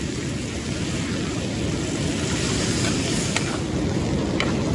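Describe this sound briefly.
Pork frying in a steel kadai over a wood fire: a steady sizzling rush that slowly grows louder, with a few sharp clinks of the metal ladle against the pan.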